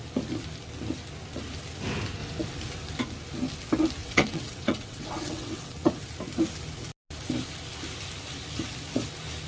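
Wooden spatula stirring and scraping soft scrambled eggs around a nonstick wok, with irregular light knocks against the pan over a low sizzle of frying.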